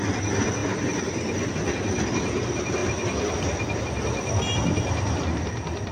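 Street traffic noise: a steady low rumble of vehicles and trams at a city tram crossing, with a short high ring about four and a half seconds in.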